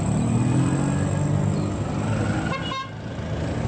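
Street traffic in a narrow lane: small vehicle engines running, such as auto-rickshaws and a motorcycle, with a brief horn toot a little under three seconds in.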